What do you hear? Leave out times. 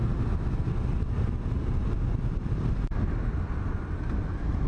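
Motorcycle being ridden at steady speed.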